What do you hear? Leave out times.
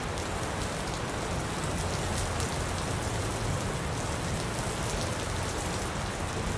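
Steady rain falling, with thunder.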